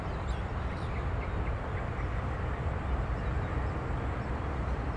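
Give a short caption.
Rural outdoor ambience: many small birds chirping over a steady low rumble, with a faint distant engine hum coming and going.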